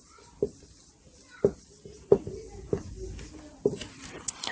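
Marker pen writing on a whiteboard: faint, short separate strokes of the tip as letters are drawn, with a couple of higher squeaks near the end.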